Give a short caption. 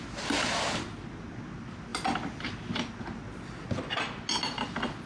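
Scattered clicks, knocks and ringing metallic clinks of small tools and metal parts being handled on a workbench.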